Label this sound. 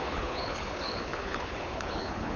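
outdoor ambience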